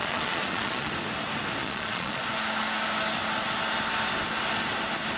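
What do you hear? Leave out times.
An engine running steadily at a constant speed, with a continuous hum.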